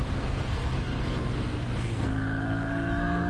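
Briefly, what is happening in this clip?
2011 Ducati Monster 696's air-cooled 696 cc L-twin accelerating hard through the gears, its exhaust note climbing and dropping back at each upshift.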